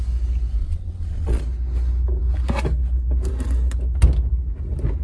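Handling knocks and rustles as a three-prong mains plug is pushed into a wall outlet, with a sharp click about four seconds in as it goes in. A steady low rumble runs underneath.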